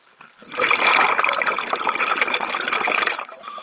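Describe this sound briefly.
Scuba diver breathing through a regulator, heard from the mask.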